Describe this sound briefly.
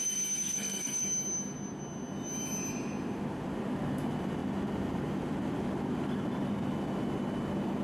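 E7 series Shinkansen train at the platform: a steady high-pitched electrical whine with a low hum underneath.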